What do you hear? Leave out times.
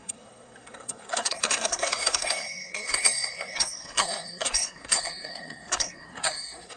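Linemar toy pay telephone being handled.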